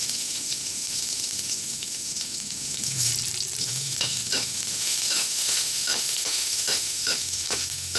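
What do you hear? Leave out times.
Chopped ginger, garlic and red onion sizzling in hot oil in a wok, a steady hiss.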